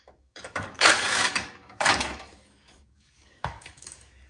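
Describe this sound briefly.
Snowblower engine parts and hand tools being handled during disassembly: a run of clicks and knocks.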